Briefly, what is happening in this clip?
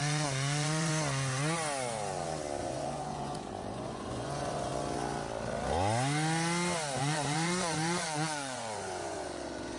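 Two-stroke chainsaw cutting teak logs. The engine goes to full throttle in four long bursts, its pitch wavering as the chain bites into the wood, and drops back to idle between cuts.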